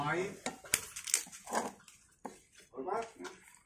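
A plastic spatula stirring in a metal pot, knocking against it with a few sharp clacks about a second in. Several short vocal sounds come and go over the stirring, the loudest right at the start.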